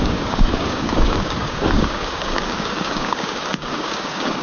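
Light rain falling on wet forest foliage: a steady hiss dotted with scattered sharp ticks of drops. A low rumble of wind on the microphone drops away about three seconds in.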